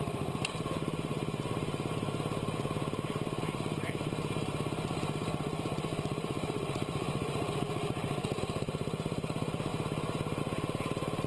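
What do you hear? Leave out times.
Quarter midget race car's small single-cylinder engine running at a steady pitch, heard close up from the car's own cockpit.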